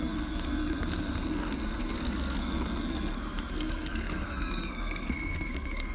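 Twin jet engines of an F-15 Strike Eagle heard from inside the cockpit as it decelerates down the runway with its speed brake raised: a steady low rumble with a high whine. Between about three and a half and five and a half seconds in, the whine falls in pitch as the engines spool down.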